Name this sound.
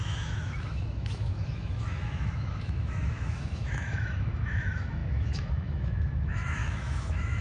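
animal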